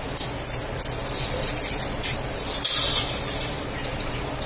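Soaked rice being tipped from a container into a pot of boiling spiced water, with scattered pattering and light clinks and one sharp clink just under three seconds in.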